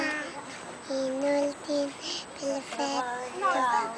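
A young girl singing unaccompanied: a string of short notes held on a steady pitch with brief breaks between them, turning to quicker rising and falling notes near the end.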